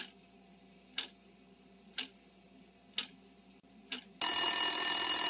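A clock ticking about once a second over a faint hum, then, about four seconds in, a loud alarm-clock bell rings for about two seconds.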